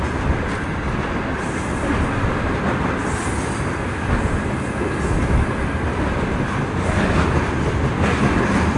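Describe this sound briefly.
A VL10U two-section DC electric locomotive passes close by.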